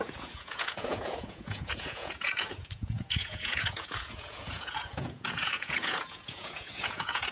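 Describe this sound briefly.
Irregular clinking, knocking and scraping of stones and sand being worked by hand during manual sand mining, with many short strikes scattered throughout.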